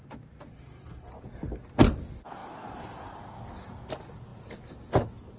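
Knocks and rustling of tools and gear being handled and moved. The sharpest knock comes about one and a half seconds in, with two lighter knocks near the end.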